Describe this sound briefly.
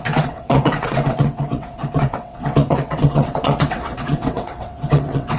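Typing on a Happy Hacking Keyboard Professional Hybrid Type-S with silenced Topre electrostatic-capacitive (contactless) switches: quiet, continuous runs of keystrokes with a few short pauses.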